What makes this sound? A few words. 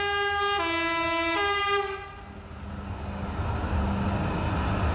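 tram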